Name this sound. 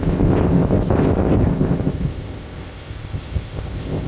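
wind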